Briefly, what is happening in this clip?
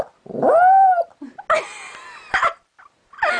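A Maltese dog 'singing'.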